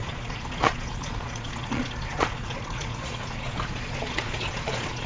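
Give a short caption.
Water sloshing and dripping as clothes are washed by hand in basins, with a few brief sharp splashes.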